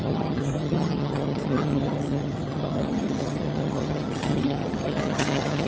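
Hoofbeats of a jumper mare cantering on arena dirt, with a few sharper knocks, under steady indoor arena noise and distant voices.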